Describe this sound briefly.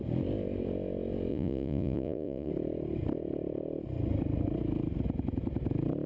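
Off-road dirt bike engine being ridden hard, revving up and dropping back again and again as the rider works the throttle and gears.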